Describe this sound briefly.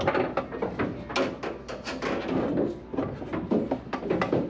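Irregular knocks, clunks and rustling of a heavy battery cable being handled and fed through the sheet-metal trunk of a car.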